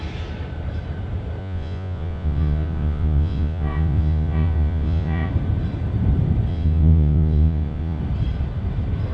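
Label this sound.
train horn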